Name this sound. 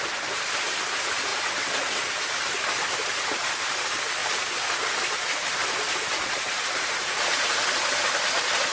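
stream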